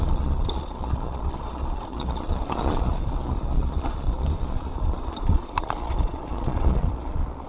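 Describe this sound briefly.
Mountain bike riding over rocky dirt singletrack: a steady rumble of knobby tyres on dirt and loose stones, with the chain and frame rattling and knocking over the bumps.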